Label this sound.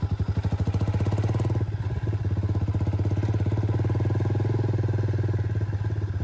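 go-kart engine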